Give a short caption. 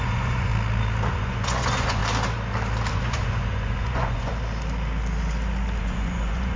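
A machine engine running steadily at a constant speed.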